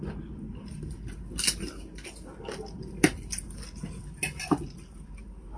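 Eating at a table: chewing, with a few short clicks and knocks of plates and cutlery, the sharpest a little over three seconds in.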